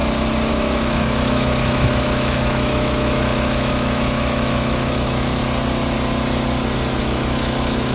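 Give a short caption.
An engine running steadily at one speed throughout.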